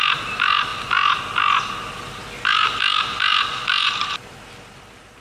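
Raven calling: two runs of four harsh croaks, about two a second, with a short pause between the runs.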